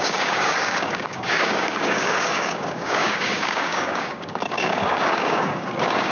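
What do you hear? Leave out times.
Giant slalom skis carving turns on the snow.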